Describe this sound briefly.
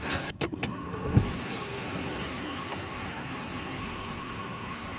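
A few sharp clicks and a thump.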